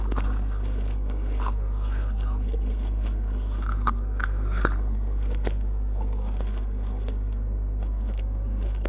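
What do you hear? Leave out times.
Dry baked clay pot pieces being bitten and chewed right at a lavalier microphone: scattered crisp crunches over a steady low electrical hum.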